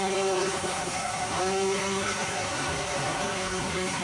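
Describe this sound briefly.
IECHO BK3 flatbed cutting machine running as its head cuts an acoustic panel: a steady motor whine made of several pitched tones.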